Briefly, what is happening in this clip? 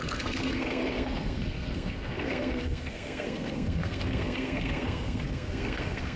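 Mountain bike riding fast down a dirt singletrack: steady wind buffeting the microphone over tyre rumble on packed dirt, with frequent knocks and rattles as the bike goes over bumps.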